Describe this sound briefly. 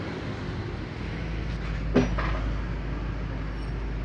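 Steady low mechanical rumble.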